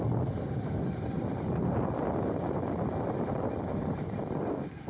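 Wind buffeting the microphone of a phone carried on a moving open vehicle, over the vehicle's running noise. It dips briefly near the end.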